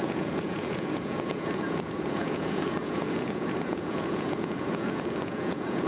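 Steady cabin noise of a Boeing 737-800 climbing out, the CFM56 engines and rushing airflow heard from a seat over the wing as an even, low rumbling roar.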